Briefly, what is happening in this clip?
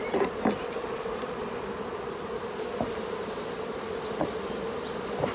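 Steady hum of a honeybee colony buzzing over an opened hive during a frame-by-frame inspection, with a few faint sharp clicks scattered through it.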